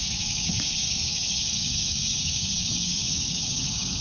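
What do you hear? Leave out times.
Steady high-pitched drone of insects in the trees over a low rumble.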